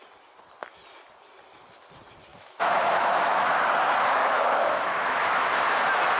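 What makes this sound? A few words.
motorway traffic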